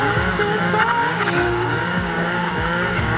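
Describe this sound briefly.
Snowmobile engine revving up and down over and over as the sled works through deep powder.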